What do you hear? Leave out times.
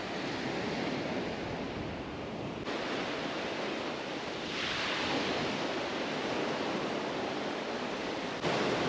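Sea surf breaking and washing over rocks around a jetty's piles, with wind buffeting the microphone.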